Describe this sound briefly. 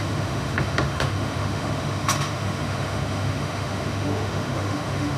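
Wooden spatula stirring chopped chayote in a metal pot, knocking against the pot now and then.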